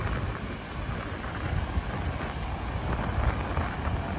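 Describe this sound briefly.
Wind buffeting the microphone in a steady, uneven rumble, over the continuous wash of ocean surf.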